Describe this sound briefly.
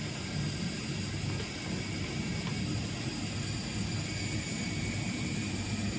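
Twin-spindle CNC router running.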